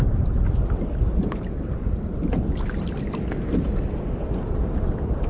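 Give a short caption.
Wind rumbling on the microphone over a kayak on open water, with water lapping at the hull and scattered faint clicks.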